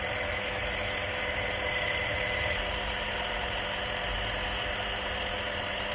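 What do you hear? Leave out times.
Wood lathe running steadily while a hand-held turning chisel cuts a spinning wooden handle.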